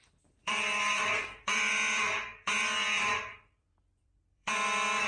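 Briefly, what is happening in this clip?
Simplex 2901 electromechanical fire alarm horns sounding in the code 3 temporal pattern: three loud blasts, a pause.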